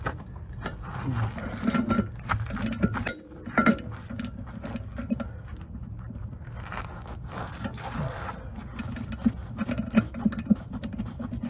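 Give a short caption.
Hand tools working on drum-brake hardware: irregular metallic clinks, taps and clacks.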